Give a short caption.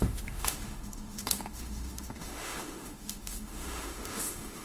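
Cutter blade slitting the shrink-wrap film along the edge of a hardcover book, with plastic crinkling and small handling clicks.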